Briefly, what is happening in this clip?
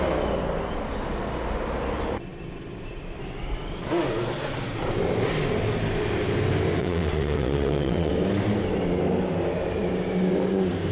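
Street traffic: cars and motorcycles driving past with engines accelerating and revving.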